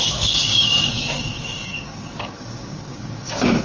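Mostly near silence: faint rustling of someone moving about and handling things for the first two seconds, then one short thump near the end.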